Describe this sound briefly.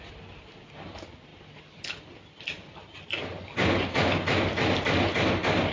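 Close-miked mouth sounds of a person eating with her fingers.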